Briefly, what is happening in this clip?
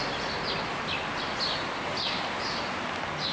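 Small songbirds chirping busily.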